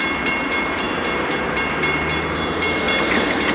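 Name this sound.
crossing bell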